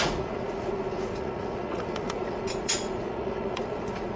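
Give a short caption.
A spoon clinking against a small bowl while an avocado-and-honey face mask is mixed.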